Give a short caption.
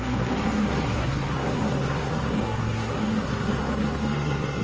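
Heavy diesel engines of a JCB 3DX backhoe loader and a tipper truck running, with a few sharp knocks in the first part.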